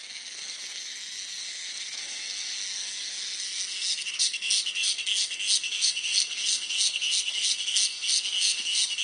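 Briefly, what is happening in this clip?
Forest insects calling.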